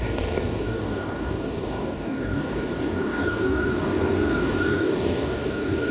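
Steady mechanical drone with a low hum and a thin, steady high whine over it, swelling slightly about four seconds in.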